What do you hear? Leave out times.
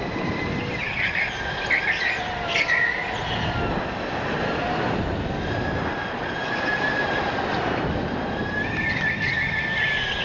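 Electric Sodi RTX kart at speed: the electric motor's whine rises and falls with every corner over a rough rumble of the chassis on the track, with tyres squealing in the turns.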